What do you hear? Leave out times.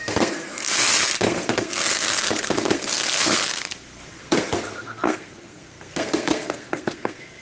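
Fireworks going off: bang after bang from aerial shells bursting.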